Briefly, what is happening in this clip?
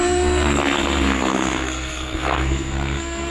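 Compass Atom 6HV electric RC helicopter with a Kontronik brushless motor, flying overhead: a steady high whine under rotor noise that swoops up and down in pitch as it manoeuvres. Wind buffets the microphone with a low rumble.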